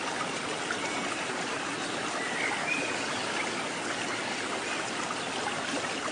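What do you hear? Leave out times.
Shallow stream rushing steadily over rocks, with a handful of short high chirps from white-eyes (pleci) scattered through it.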